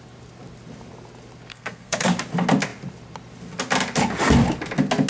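Sliding glass door of a reptile enclosure being moved, rattling and knocking in its track in a string of clatters, with one heavy thump about four and a half seconds in.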